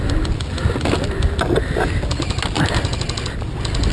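Bursts of airsoft rifle fire on full auto, rapid even clicking at about a dozen shots a second, coming in short bursts in the second half. Underneath are scattered knocks and rustling of footsteps through undergrowth.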